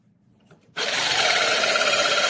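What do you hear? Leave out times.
Ryobi cordless drill turning a 4-inch hole saw through a sheet of board: a loud rasping cutting noise in long runs that stops and restarts several times.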